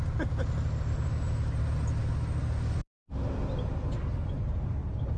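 Steady low drone of a Western Star semi-tractor's diesel engine and road noise inside the cab while driving. A little past halfway it cuts out for a moment and picks up again.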